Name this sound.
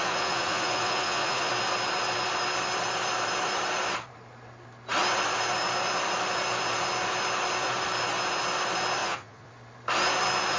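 drain cleaner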